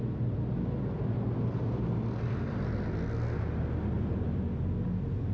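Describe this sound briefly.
Pit bike engine running close to the microphone.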